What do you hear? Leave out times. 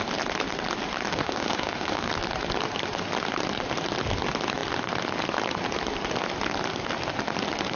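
Steady rain falling, a dense even hiss made of countless individual drop hits.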